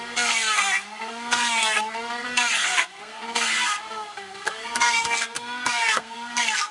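A small motor running in short spells, its pitch dipping and rising again during each spell, with brief pauses between.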